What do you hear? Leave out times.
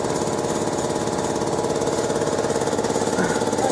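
Steady machine hum of several even tones from a running fiber laser cutting machine.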